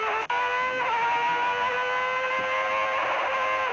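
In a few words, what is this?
race car engine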